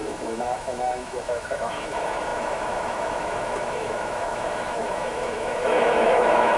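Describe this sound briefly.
Drake 2B receiver's speaker output as its frequency dial is tuned: faint fragments of a station's speech over steady band noise and hiss.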